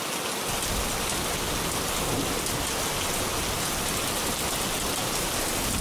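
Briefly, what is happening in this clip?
Heavy rain falling steadily.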